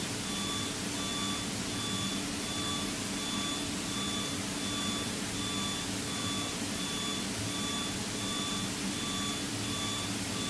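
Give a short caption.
Steady drone of a Piper PA-32's six-cylinder piston engine and propeller in cruise, heard from inside the cabin, with a high tone pulsing evenly on top.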